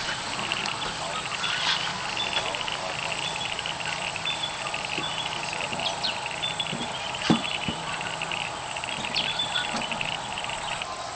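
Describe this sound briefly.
Open bushland ambience: scattered short bird calls repeating over a steady high-pitched hiss, with a couple of brief soft clicks.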